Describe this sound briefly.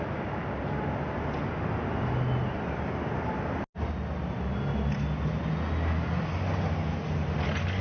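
Downtown street traffic with buses and cars passing: a steady, loud road roar with low rumble.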